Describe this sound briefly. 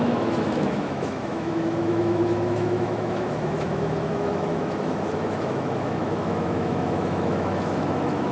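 Cabin running sound of an Isuzu Erga QPG-LV234L3 city bus: its diesel engine drones under steady road noise, and the engine note shifts up and down in pitch as the bus drives along.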